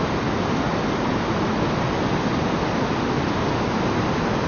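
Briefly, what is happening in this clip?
Radovna River rushing steadily through the rapids of the gorge, a constant loud wash of water.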